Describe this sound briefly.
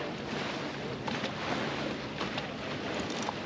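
Waterfront street ambience: a steady wash of wind on the microphone and water and boat noise, with faint scattered voices of passers-by.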